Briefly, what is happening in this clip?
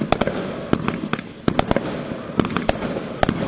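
Fireworks launching and bursting overhead.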